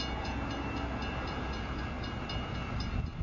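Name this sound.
crossing bell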